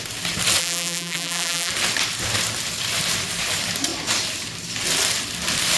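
Thin plastic packaging and a plastic table cover rustling and crinkling as they are pulled out, unfolded and shaken. The sound comes in repeated swells, with one sharp tick about two seconds in.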